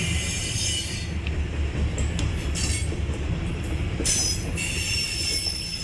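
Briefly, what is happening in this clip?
CSX freight train of open hopper cars rolling past: a steady low rumble with rapid clicking of wheels over the rail joints.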